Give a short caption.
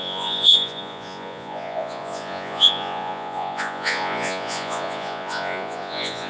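Echoing ambience of a busy wrestling tournament hall: crowd chatter and shouts.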